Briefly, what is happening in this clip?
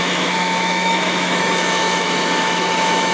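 Chinese diesel air heater running, its fan whining over a steady rush of air.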